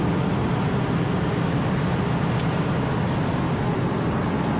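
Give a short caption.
A John Deere cotton picker running steadily while harvesting, heard from inside its cab as a loud, even, low-pitched drone.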